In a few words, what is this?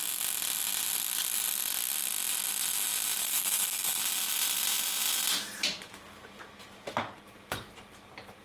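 MIG welder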